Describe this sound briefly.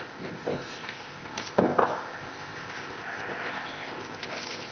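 Hands working moss onto the eaves of a wooden dollhouse: scattered rustles, light knocks and taps against the wood.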